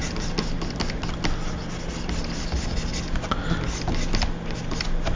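Stylus nib scratching and tapping on a pen display's screen in quick, irregular light strokes, faint, over a low steady hum.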